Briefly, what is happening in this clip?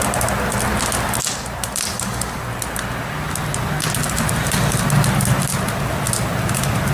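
Campfire in a fire ring crackling, with sharp irregular pops over a low steady hum.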